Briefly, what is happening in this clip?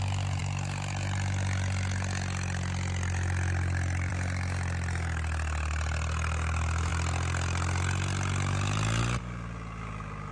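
Tractor diesel engine running steadily under load while pulling a disc harrow through ploughed soil.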